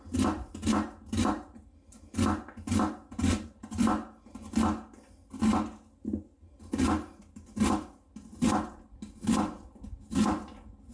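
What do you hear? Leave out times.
Kitchen knife chopping an onion on a wooden cutting board.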